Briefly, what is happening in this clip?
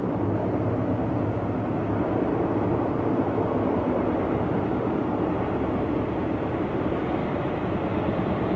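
Diesel locomotives of a Norfolk Southern freight train running as the train approaches.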